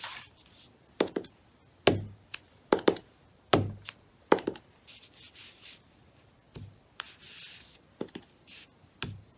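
Rubber stamp on a clear acrylic block being inked on a pad and pressed down onto cardstock, again and again: a series of irregular light knocks, some in quick pairs, with a few soft scraping rubs in between.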